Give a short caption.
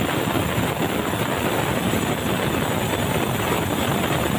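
Sawmill band saw cutting lengthwise through a red meranti timber: a loud, steady rushing of blade through wood with a rapid flutter, over the running of the mill machinery.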